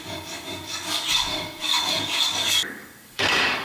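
A hand file scraping in several short strokes along the edge of a hardened steel dagger blade clamped in a vise. This is a file test of the edge's hardness, which turns up a soft spot about an inch long. A single sharp metal clank rings out near the end.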